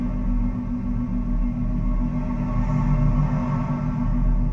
Al Quoz - Dubai - United Arab Emirates - Traffic Through Metal Entrance Gates
Traffic recorded through the metal gates at the entrance of the complex known as the "Court Yard". Recorded using a Zoom H4 and Cold Gold contact microphones. "Tracing The Chora" was a sound walk around the industrial zone of mid-Dubai.
Tracing The Chora
16 January 2016, 14:38